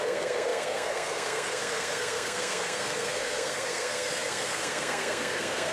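O-gauge model trains rolling on three-rail track, a steady clatter and rumble of wheels on the rails.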